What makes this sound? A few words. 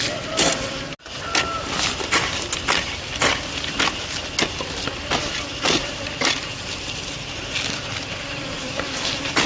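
tapping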